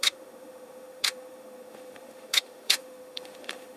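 Camera shutter clicking as a lightning trigger fires it: four sharp clicks at uneven intervals, over a faint steady hum.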